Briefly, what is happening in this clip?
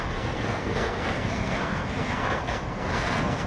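Kilauea fissure vents erupting, lava fountains spattering: a steady, loud, rushing noise shot through with frequent crackles.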